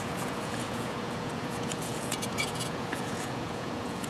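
Vinyl electrical tape being handled and wrapped around a wire: faint crinkles and scattered small clicks, over a low steady hum.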